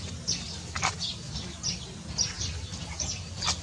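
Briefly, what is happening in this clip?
Birds chirping.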